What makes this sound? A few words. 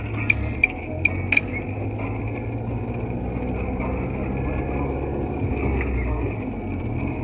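car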